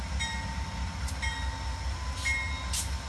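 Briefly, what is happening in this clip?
Amtrak GE Genesis diesel locomotive rumbling as it passes with its train.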